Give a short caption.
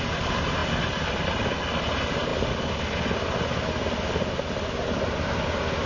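An engine droning steadily at an even level, with a low hum running under a broad noise.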